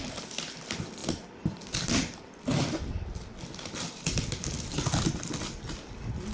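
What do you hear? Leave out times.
Corrugated cardboard box and its packing tape being torn open by hand, in uneven rips and crackles.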